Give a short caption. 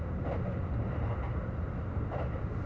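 Kintetsu Urban Liner Plus (21000 series) limited express train running along the line: a steady rumble of wheels on rail, with irregular clacks as the wheels pass over rail joints.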